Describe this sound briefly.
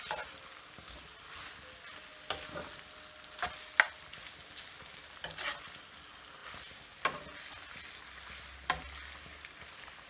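Metal spoon stirring and tossing bowtie pasta in a nonstick frying pan, with irregular scraping clinks of the spoon against the pan over a steady sizzle of frying.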